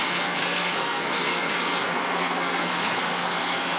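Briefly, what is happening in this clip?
Steady low hum and rushing noise of a ferry's machinery heard inside the ship.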